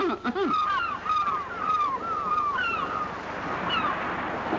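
Seagulls calling, a quick run of short falling cries, over the rush of ocean surf, which swells near the end. A few short, low vocal sounds come first.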